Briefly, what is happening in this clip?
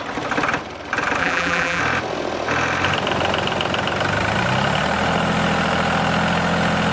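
Small motor and gear train of a homemade model tractor running steadily with a fast rattling whine as it pulls a trolley loaded with sand.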